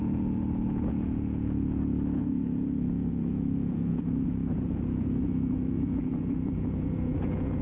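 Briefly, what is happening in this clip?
Motorcycle engine with an aftermarket exhaust, recorded on board while riding: a steady engine note that slowly sags in pitch.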